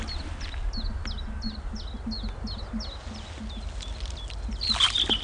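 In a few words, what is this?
bird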